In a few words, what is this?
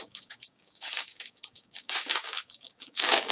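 plastic wrapper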